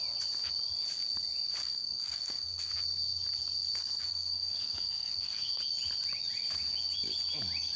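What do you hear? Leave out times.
A steady, high-pitched drone of insects in tropical forest, with footsteps and rustling on a leaf-strewn path and a few short chirps.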